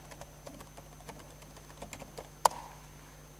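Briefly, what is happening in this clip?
Laptop keyboard typing: a run of faint, irregular key clicks.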